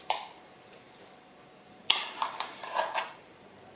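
Spoon scraping and clinking as ground masala paste is spooned onto raw chicken pieces in a glass bowl for marinating: one short clink just after the start, then about a second of scrapes and clinks near the middle.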